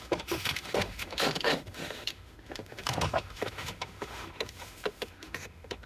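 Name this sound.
evaporator housing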